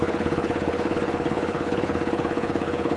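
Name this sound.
ATV engine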